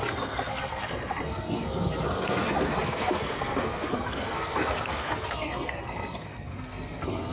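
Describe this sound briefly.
Small waves on a freshwater lake lapping and trickling, swelling and easing in gentle surges.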